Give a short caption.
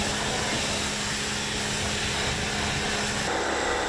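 Electric anchor windlass hauling in the anchor chain.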